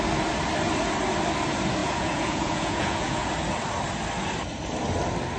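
Steady rushing noise with a low rumble inside a moving vehicle, most likely the cabin of an airliner in flight; the tone dulls a little near the end.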